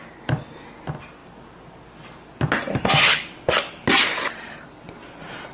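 Metal measuring cup scooping flour from a plastic bowl and tipping it into a bread machine's pan: light scraping rustles and a few sharp taps, busiest between about two and a half and four and a half seconds in.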